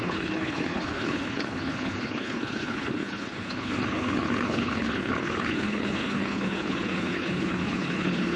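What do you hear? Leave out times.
Triumph Scrambler 1200 XC's parallel-twin engine running while riding, heard from the rider's seat.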